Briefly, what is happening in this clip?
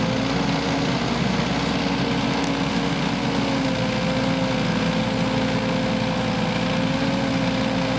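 Mecalac 12MSX wheeled excavator's diesel engine running steadily while its boom and arm are worked hydraulically.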